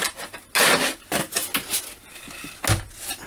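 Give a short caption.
Cardboard packaging and a plastic toy spaceship being handled and worked free.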